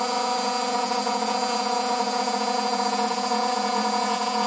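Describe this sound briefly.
CNC router spindle running with a steady whine while a small end mill cuts a round pocket into aluminium plate.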